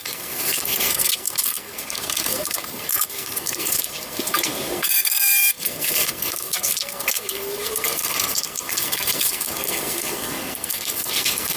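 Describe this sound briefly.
MIG welder arc crackling as two steel pieces are welded together, in runs of irregular sputtering crackle. The crackle stops for a couple of short pauses, where a faint steady whine is left.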